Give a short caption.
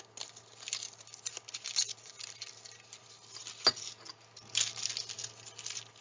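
Aluminium foil crinkling and tearing as foil-wrapped eggs are opened by hand, in an irregular crackle with a few sharper clicks.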